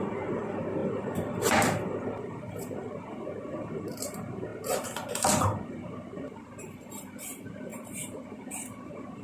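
Kitchen utensils being handled: two sharp knocks about four seconds apart and a scatter of faint clicks over a low hiss.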